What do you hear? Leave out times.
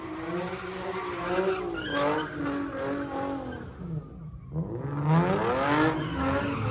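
A car drifting in donuts: its engine revs hard, the pitch swinging up and down again and again, while the tyres squeal and skid on the pavement.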